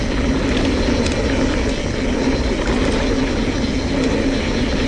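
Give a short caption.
Mountain bike rolling down a dirt and gravel trail: knobby tyres crunching and rumbling over the loose surface, with wind rushing over the handlebar-mounted camera's microphone and a steady hum.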